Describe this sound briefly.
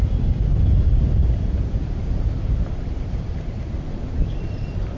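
Wind buffeting the microphone over water against a kayak, with a few sharp clicks along the way.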